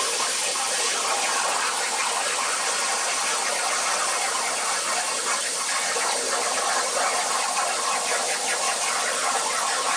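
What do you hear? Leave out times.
Plasma arc of an Everlast PowerPlasma 60S cutting 3/8-inch steel through its S75 torch on a CNC water table: a loud, steady hiss that starts suddenly.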